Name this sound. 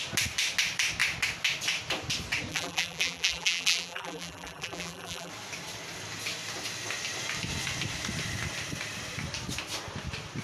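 barber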